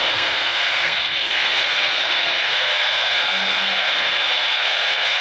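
Steady hiss of room tone, with no distinct sound events.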